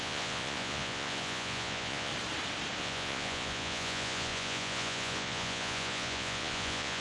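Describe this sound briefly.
Water pouring over a weir in full flood: a dense, steady rush of falling water.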